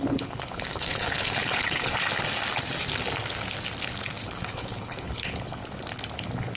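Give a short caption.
Crumb-coated fish pieces deep-frying in hot oil in a kadai.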